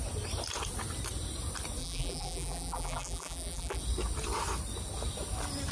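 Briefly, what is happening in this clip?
Close-miked eating of rice noodles: faint slurping and chewing with scattered short clicks of utensils and mouth sounds, over a steady faint high hum.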